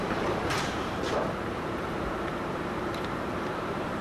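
A small metal pick working at the lock pin in a Honda K24 VTC cam gear: two brief scrapes or clicks about a second apart near the start, then only a steady low hum.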